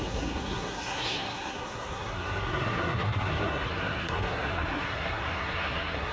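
Airbus A220-300's Pratt & Whitney PW1500G geared turbofan engines running as it taxis: a steady rumble and hiss that swells about two and a half seconds in.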